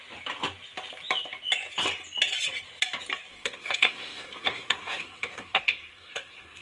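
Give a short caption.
A metal ladle stirring and scraping pieces of cow feet in an aluminium pressure cooker, with irregular clinks and knocks against the pot over a light sizzle of the masala cooking.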